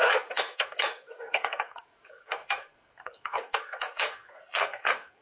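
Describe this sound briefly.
Irregular clattering, knocking and scraping of a hinged nonstick hot sandwich maker being handled: plates and handles knocking as it is opened and closed, and butter in its paper wrapper rubbed over the hot plates.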